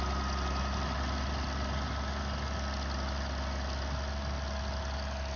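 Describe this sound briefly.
Galion 118B motor grader's diesel engine running under load while grading dirt.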